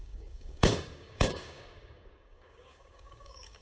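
Two shots from a Laurona over-and-under shotgun, fired about half a second apart at a driven pheasant, each with a short echoing tail.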